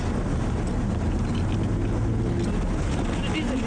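Street ambience: a steady low rumble of road traffic with faint voices in the background.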